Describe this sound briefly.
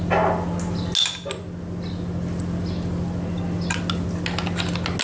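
Snail shells clicking against each other and the ceramic bowl as they are handled.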